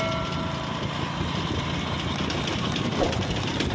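Motorbike engine running steadily with wind rush as it rides along a road. A bell-like chime rings out at the start and fades within the first second.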